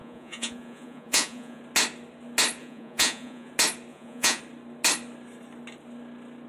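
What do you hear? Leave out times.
Hand hammer forging a red-hot steel cleaver blank on the anvil of a bench vise.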